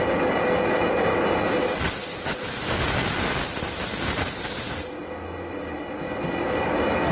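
Manual lathe running with a steady gear whine, then a compressed-air blow gun hissing for about three and a half seconds, blowing swarf off the freshly cut thread and insert. After the hiss cuts off, the lathe's whine falls in pitch as the spindle slows.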